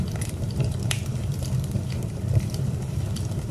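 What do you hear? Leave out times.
Wood fire burning in a fireplace: a steady low rumble of flame with frequent sharp crackles and pops from the burning logs.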